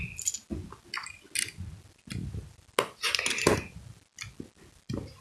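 K'nex plastic pieces faintly clicking and rattling as they are handled and fitted together, in scattered short clicks with a busier patch about three to four seconds in.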